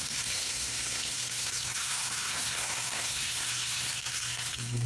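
Oxtail pieces searing in a hot pan: a steady sizzle with fine crackling pops. It fades out near the end, leaving a low steady hum.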